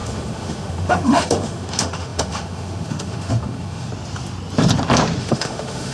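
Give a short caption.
A few light clicks and knocks.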